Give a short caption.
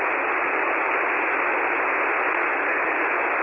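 Shortwave transceiver receiving an empty 40-metre SSB channel: a steady, loud hiss of band noise, thin and narrow like a telephone line, with no station coming back.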